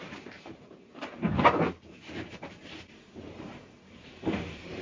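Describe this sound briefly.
Handling noises of a bag being packed by hand: rustling clothes and a pillow.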